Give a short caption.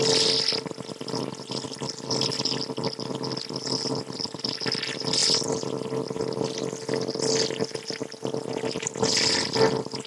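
Hot air rework station blowing: a steady hiss over a constant low hum, reflowing a replacement Super IO chip onto the motherboard.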